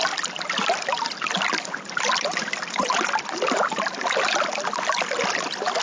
Walking Holme Digley Beach
Gentle waves lapping on a sunny spring day.
Kirklees, UK, 19 April 2011